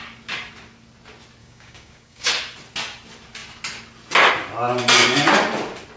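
Wooden frame pieces of a 1x3 brew stand being handled and bolted together: a few light taps and a short scrape, then a sharp wooden knock about four and a half seconds in, followed by more rubbing and clatter.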